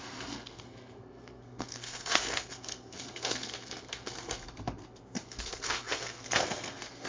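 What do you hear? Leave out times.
Foil trading-card pack wrappers crinkling and tearing as hands open and handle sealed packs, in a string of irregular crackly bursts.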